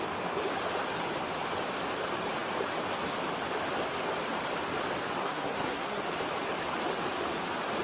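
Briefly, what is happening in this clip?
Flowing water running steadily, an even hiss without pauses or changes.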